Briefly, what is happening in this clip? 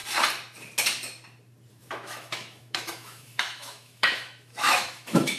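Hockey stick blade clacking repeatedly against a concrete garage floor and the puck while stickhandling and shooting, in an irregular run of sharp hits.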